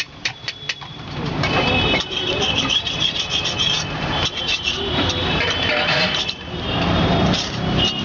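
Metal spatula tapping and scraping on an iron tawa, a quick run of sharp taps about half a second in, over steady street noise and voices.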